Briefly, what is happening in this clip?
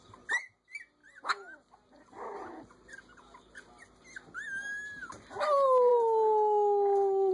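Three-week-old Corgi puppies howling. Short squeaky yips come first.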